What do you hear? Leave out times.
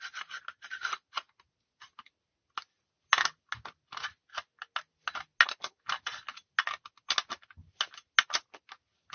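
Metal clinks, taps and scrapes of hand tools on a brushcutter's toothed steel cutting disc, its nut and hub as the disc is fitted. The clicks come irregularly throughout and run densest.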